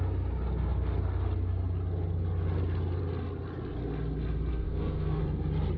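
Consolidated PBY-5A Catalina flying boat's twin Pratt & Whitney R-1830 Twin Wasp radial engines and propellers running steadily, a continuous low drone that swells and eases slightly.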